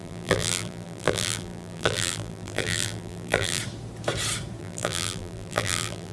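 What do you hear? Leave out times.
Kitchen knife cutting a skin-on muksun fillet into portions on a wooden cutting board.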